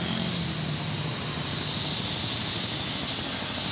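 Wind rushing over the microphone with the drone of a motorcycle engine underneath, heard while riding along a street; a steady, even noise.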